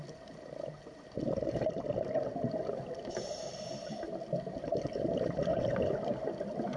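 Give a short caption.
Scuba diver's regulator breathing heard underwater: a short hiss on each inhale.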